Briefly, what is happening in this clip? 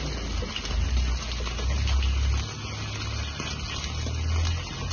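Chicken wings sizzling on a hot electric grill plate.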